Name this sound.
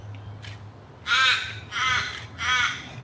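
crow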